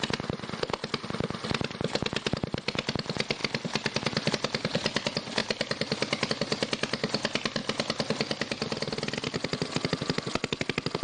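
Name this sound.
engine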